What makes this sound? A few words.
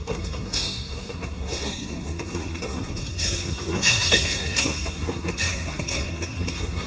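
freight train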